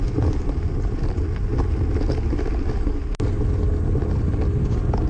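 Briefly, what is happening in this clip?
Steady low rumble of wind buffeting and riding vibration on a mountain bike's action camera, with small rattles and ticks from tyres rolling over a gravel dirt track.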